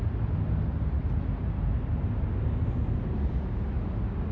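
Road traffic on a city street: a steady, even rumble of passing cars.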